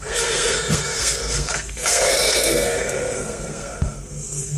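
A person breathing out heavily close to the microphone, a soft noisy rush about two seconds in. A few faint clicks of handling sound around it.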